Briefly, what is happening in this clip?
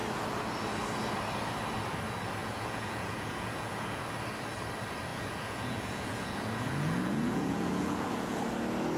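Aircraft engines running across an airfield: a steady low engine hum over a rushing noise.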